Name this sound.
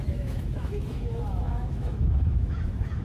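bird calls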